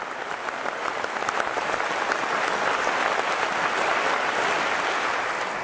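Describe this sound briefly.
Concert audience applauding.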